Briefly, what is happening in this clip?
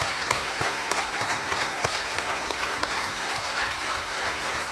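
A large seated audience applauding, steady dense clapping.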